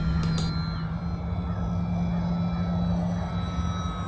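Steady hum of the RC airplane's E-flite Park 370 electric motor and propeller in flight, heard at a distance, with faint thin whines above it.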